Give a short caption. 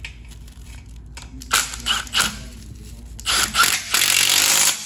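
Milwaukee cordless impact driver tightening the bolts of a kart's axle bearing hanger.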